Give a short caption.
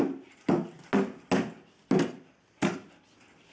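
Empty plastic jug clattering on a tiled patio as a dog swings and bangs it about in its mouth.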